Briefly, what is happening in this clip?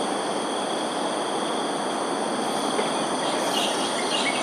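Steady chorus of insects, crickets or similar, holding several continuous high-pitched tones over a steady background of environmental noise.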